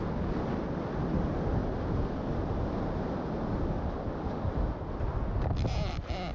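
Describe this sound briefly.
Rushing whitewater and spray around an OC1 outrigger canoe riding a breaking wave, with wind buffeting the camera's microphone in a loud, steady rush.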